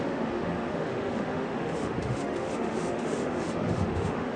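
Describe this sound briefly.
Bristle paintbrush dipped into a small can of semi-gloss polyurethane varnish and worked over the carved wood: soft, irregular rubbing strokes over a steady low hum.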